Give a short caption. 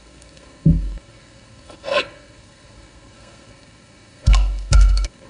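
Kitchenware being handled and set down: about seven separate soft knocks and clunks.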